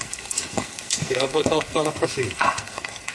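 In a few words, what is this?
logs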